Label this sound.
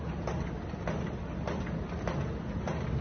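paper bag machine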